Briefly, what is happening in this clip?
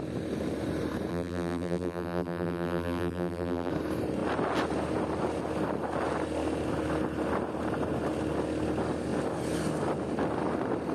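Motor scooter engine running at a steady cruising speed, with wind rushing and buffeting the microphone.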